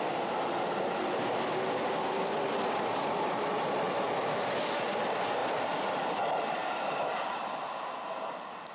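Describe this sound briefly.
Seibu 20000 series electric train pulling out of a station.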